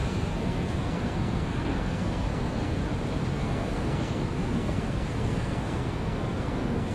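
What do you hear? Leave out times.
Steady city street noise on a rainy day: traffic on wet roads with a constant low rumble, no single event standing out.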